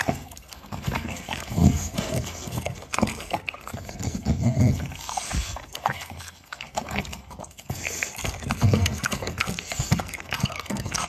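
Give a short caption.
A dog chewing raw chicken held to its mouth, with wet smacking and irregular, closely spaced chewing clicks throughout.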